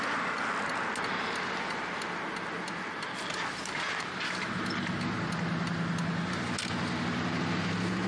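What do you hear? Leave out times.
Vehicle driving, heard from inside the cab: a steady low engine drone with road and wind rush.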